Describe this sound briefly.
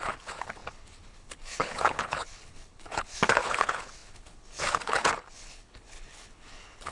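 Rustling and scraping of cardboard and nylon paracord in a series of short bursts as hanks of cord are lifted out of a small cardboard box.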